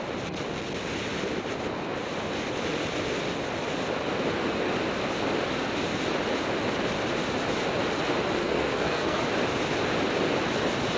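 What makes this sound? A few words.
wind noise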